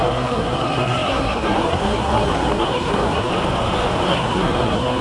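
Loud, steady road-traffic noise, with a short dip and a few clicks near the end.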